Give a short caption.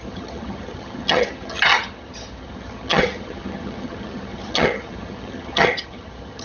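Kitchen knife cutting tomato on a cutting board.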